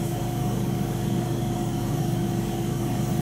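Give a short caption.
A steady hum with a faint hiss, with no distinct events: background room tone.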